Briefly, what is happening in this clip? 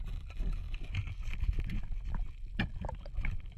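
Underwater sound recorded by a diver's camera: water gurgling and sloshing over a low rumble, with scattered clicks and knocks.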